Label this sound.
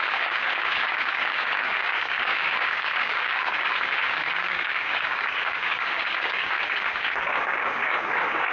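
audience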